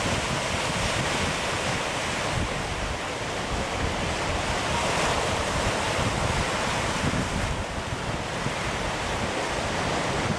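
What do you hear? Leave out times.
Small waves breaking and washing over a beach of rounded stones, a steady rush of surf, with wind buffeting the microphone.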